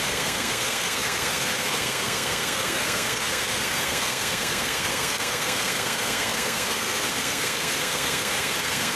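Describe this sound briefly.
Small rock waterfall pouring into a garden pond: a steady, unbroken splashing rush of falling water.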